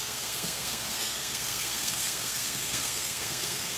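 Potatoes deep-frying in a pot of hot oil on a gas stove: a steady sizzling hiss.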